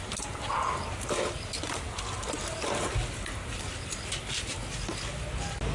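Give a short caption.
Sharp scattered clicks and taps of a metal ladle and wire strainer working a pig's head in a large metal wok of boiling water, with chickens clucking in the background.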